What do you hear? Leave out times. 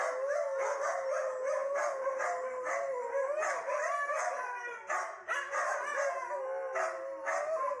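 Several Siberian huskies howling together in a chorus of long, overlapping howls.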